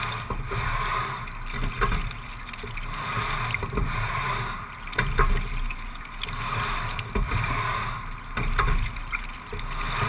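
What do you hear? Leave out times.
Single scull being rowed at a steady low rate of about 17-18 strokes a minute.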